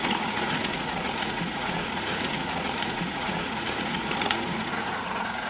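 Food processor motor running steadily, its blade churning raw lamb and ice into a smooth, creamy paste.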